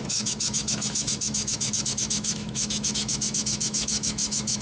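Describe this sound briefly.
Felt-tip marker colouring in on paper, its tip scratching in back-and-forth strokes.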